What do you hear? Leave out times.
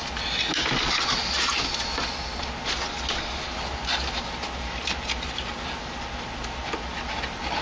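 Irregular clicks, taps and light knocks of hard plastic parts being handled as a radio-controlled crawler's body is fitted onto its chassis.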